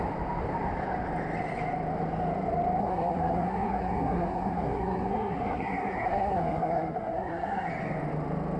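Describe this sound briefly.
Go-kart heard from onboard while lapping an indoor track: the motor runs continuously.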